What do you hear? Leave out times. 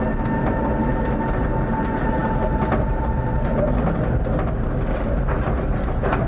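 Prague tram running along street track, heard from on board: a steady rumble of wheels and motors, with sharp clicks over rail joints and points and a thin high tone through much of it.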